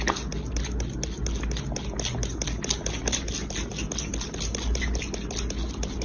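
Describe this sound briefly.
A grooming brush stroking a cat's cheek and fur.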